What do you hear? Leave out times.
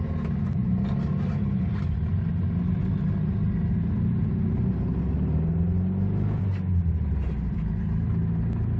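A motor vehicle's engine running and revving.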